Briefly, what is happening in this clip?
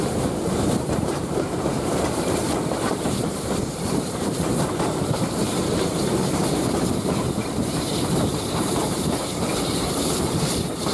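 Carriages of a steam-hauled train running along the line, heard from an open carriage window: a steady rumble of wheels on the rails with many quick clicks from the track.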